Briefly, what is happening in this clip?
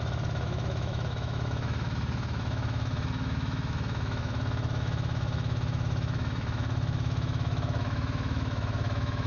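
A small 4x4 stand-on mini loader's engine running steadily as the machine works and drives.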